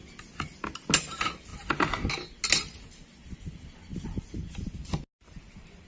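Light clicks and knocks of a metal ruler being laid down and shifted on a wooden pallet board while a line is marked, the two loudest about a second and a half and two and a half seconds in.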